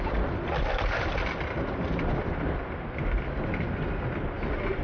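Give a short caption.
Steady rumble of a city street ride with a few sharp knocks and rattles.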